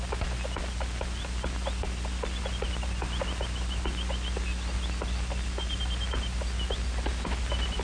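A steady low hum from an old optical film soundtrack, with many scattered sharp clicks and crackles through it, and runs of short high chirps repeated several times a second.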